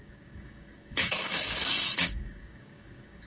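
A 3D-printed PLA pie slice released by a spring-loaded solenoid: a sharp click about half a second in, then the plastic piece rattling down a plastic chute for about a second, and a clack as it lands in the plastic tray.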